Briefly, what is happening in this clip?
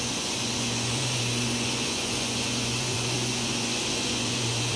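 Steady hiss and hum of industrial machinery running in a plastic sheet extrusion workshop.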